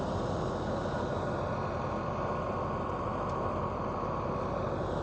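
Tractor-driven wheat thresher running steadily: the tractor engine working under load with the thresher drum's dense, unbroken rumble as it threshes wheat and blows out the straw.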